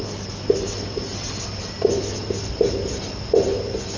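Marker pen writing on a whiteboard: a run of short scratchy strokes and taps, one every half second to a second, as a word is written letter by letter.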